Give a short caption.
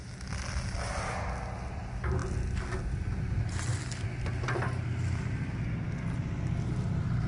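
Wood fire crackling under a griddle, with scattered sharp pops over a steady low rumble.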